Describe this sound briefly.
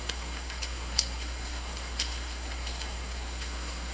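Small metal pins and parts from a disassembled Assa Twin Exclusive lock cylinder clicking lightly as they are handled and set down on a work surface. There are scattered faint clicks.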